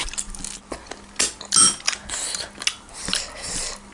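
Close-up eating sounds: chewing and wet mouth clicks as rice and chicken curry are eaten by hand, with two louder smacks a little under two seconds in.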